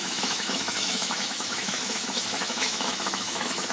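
Hot oil sizzling steadily around a stuffed chana dal puri deep-frying in a kadhai, with many fine crackles.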